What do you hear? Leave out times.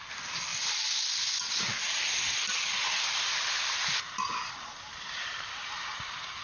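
Noodles stir-frying in a large wok.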